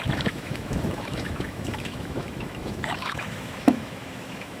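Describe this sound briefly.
Wooden paddle strokes dipping and splashing beside an aluminum canoe.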